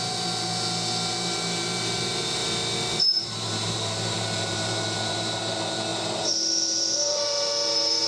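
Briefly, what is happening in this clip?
CNC mill's BLDC spindle motor running an end mill through 6061 aluminium under flood coolant, a steady high whine over the cutting.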